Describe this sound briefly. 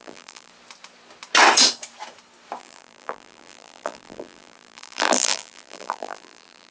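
Pneumatic brad nailer firing single shots into a curved wooden fascia strip.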